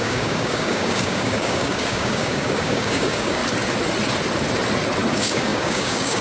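Shallow rocky stream flowing steadily, with a few faint brief rustles of plant stems.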